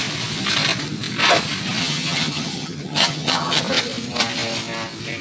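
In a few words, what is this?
plastic sacks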